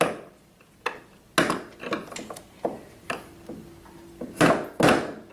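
Irregular sharp knocks and taps of a hand tool against a wooden door and its hinge fittings, about seven in all, the loudest two near the end, as the door is worked off its hinges.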